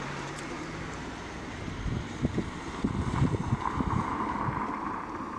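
Wind buffeting an outdoor microphone over a steady background rush, with a run of gusty low thumps from about one and a half seconds in.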